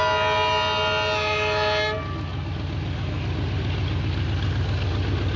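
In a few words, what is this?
train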